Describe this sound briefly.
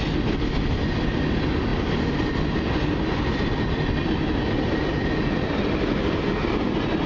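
A long freight train of empty crude-oil tank cars rolling past at speed, a steady rumble and clatter of steel wheels over the rail joints.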